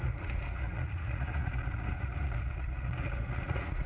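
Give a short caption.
Rotax 503 two-stroke twin engine of a Hy-Tek Hurricane 103 ultralight, turning a three-blade composite propeller while taxiing.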